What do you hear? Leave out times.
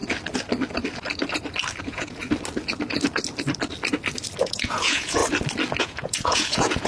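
Close-up crunching and chewing of crispy breaded deep-fried food (chicken nuggets, fried sticks, a hash brown), with bite after bite crackling.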